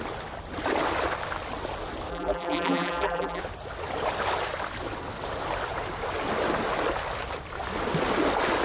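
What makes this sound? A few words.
water lapping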